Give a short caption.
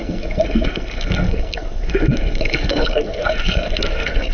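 Muffled water sloshing and gurgling around a camera held underwater, with many short knocks and bumps scattered through.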